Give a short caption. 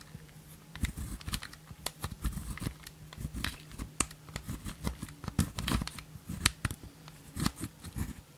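A small flat tool scraping and breaking up pressed highlighter powder in a plastic compact palette.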